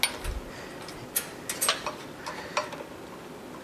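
Scattered small clicks and taps as quick-connect fittings and plastic air tubing are handled against a sandblast pot's metal air piping, with a low thump about half a second in.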